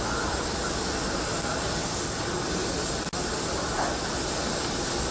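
Jet engines of the Indonesian presidential Boeing 737 business jet running: a steady roar with a high, steady whine over it. The sound cuts out for an instant a little past halfway.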